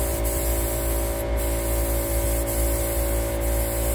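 Air-powered paint spray gun hissing steadily as it sprays paint onto a steel smoker.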